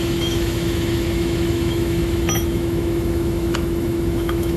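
Steady machinery hum with one strong constant tone and a low rumble, from equipment that could not be shut down. A few light metal clicks and clinks sound over it as the pipe threader's die head is handled.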